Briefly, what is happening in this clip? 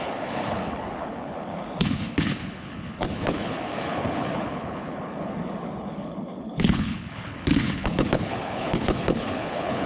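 Aerial fireworks display: a steady run of sharp bangs from shells bursting overhead.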